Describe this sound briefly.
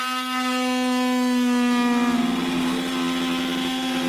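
Handheld cordless power saw cutting through a plywood board.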